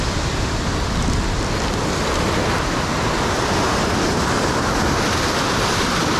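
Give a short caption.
Ocean swell surging and foaming against a rock ledge, a steady rushing wash of surf, with wind buffeting the microphone.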